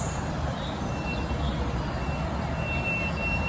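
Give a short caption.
Backyard songbirds chirping.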